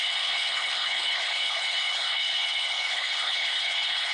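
Sound decoder of a Piko model PKP SU46 diesel locomotive playing its diesel engine running sound through the model's small onboard speaker: a steady, thin drone with no bass, unchanging throughout.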